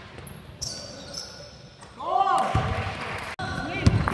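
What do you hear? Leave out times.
Basketball game sounds in an echoing gym: the ball bouncing on the hardwood floor with sharp knocks, sneakers squeaking in short squeals, and players calling out.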